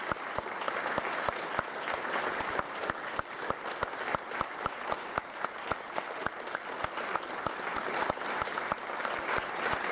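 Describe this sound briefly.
Concert audience applauding: dense, steady hand-clapping throughout, with single sharp claps standing out close by.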